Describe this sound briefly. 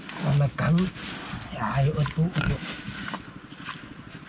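Domestic pig grunting intermittently while held on a rope.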